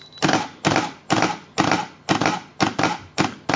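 Canon EOS 5D Mark II shutter and mirror clacking through a rapid seven-frame exposure bracket, about two shots a second, starting about half a second in. A thin steady beep stops just as the first shot fires.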